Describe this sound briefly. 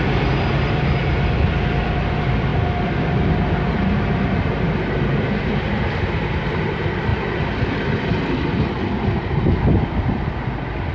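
Diesel-hauled passenger train running past.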